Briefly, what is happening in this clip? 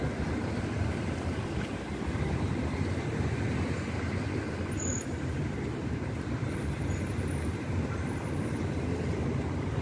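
Road traffic: car engines and tyres passing.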